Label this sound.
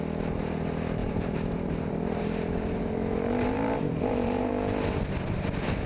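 motorcycle engine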